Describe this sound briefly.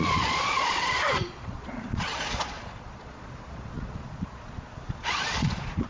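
Electric drive motor of a 1:18 HB-P1801 rock-crawler RC car whining as it drives, its pitch wavering with throttle and load.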